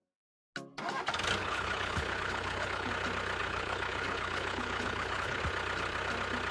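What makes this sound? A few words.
tractor engine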